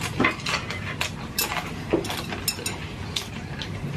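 Eating sounds of pan-fried dumplings: close chewing and mouth smacks, with irregular sharp clicks of chopsticks against the griddle and dishes.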